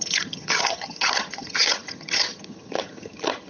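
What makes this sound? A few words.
chewing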